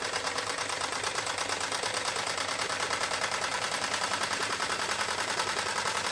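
Wilesco D22 model steam engine running fast, its exhaust steam beating out a rapid, even chuff through a chuff pot.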